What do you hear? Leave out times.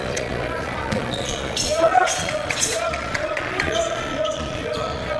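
Basketball game ambience in a gym: a basketball bouncing on the hardwood court, with voices of players and spectators echoing in the hall.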